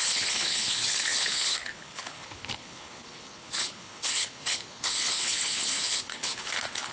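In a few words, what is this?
spray can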